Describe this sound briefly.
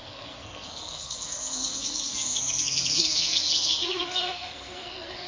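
A songbird singing.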